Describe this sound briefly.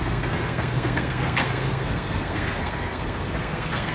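Freight train tank cars rolling past at speed: a steady rolling rumble with wheels clacking over the rails.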